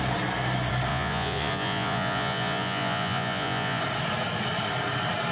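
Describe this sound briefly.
Handheld blowtorch burning with a steady rushing noise as its flame singes the hair off a hanging goat carcass.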